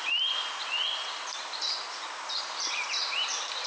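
Small birds singing: a series of short arching chirps repeated about twice a second, with shorter, higher notes over them.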